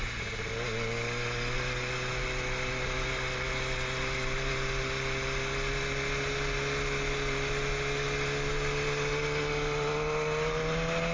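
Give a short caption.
Sport motorcycle engine heard from on board while riding.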